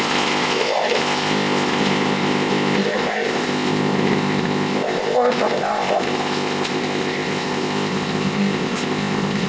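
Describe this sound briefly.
An engine running steadily at a constant speed.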